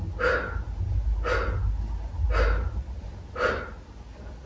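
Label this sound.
breathing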